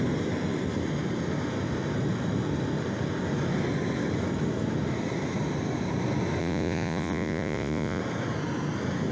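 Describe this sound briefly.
Long-handled propane torch burning with a loud, steady rushing flame, playing over stainless steel to heat-tint it blue. Its tone shifts slightly now and then as the flame is swept across the metal.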